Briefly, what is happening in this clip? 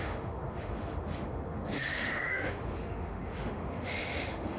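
Heavy breathing from exertion during a set of two-handed triceps extensions.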